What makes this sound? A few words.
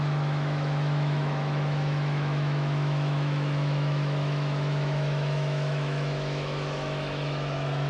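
tractor engine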